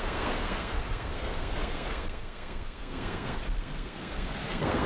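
Sea surf breaking and washing against the shore rocks, with wind buffeting the microphone in a heavy low rumble.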